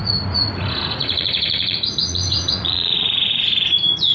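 Domestic canary singing: rapid trills of repeated notes, a held whistle about three seconds in, then a run of quick down-sweeping notes.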